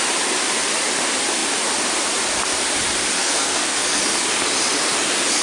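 Waterfall pouring over rocks into a pool, a steady, unbroken rush of water.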